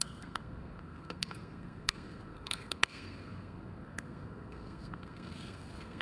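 About ten small, sharp, irregularly spaced clicks from loading pellets into an Air Arms S510 air rifle's magazine and working the rifle.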